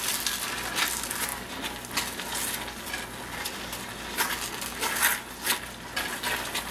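Wooden spoon stirring a thick egg cream sauce in a metal skillet, with irregular scrapes and knocks against the pan.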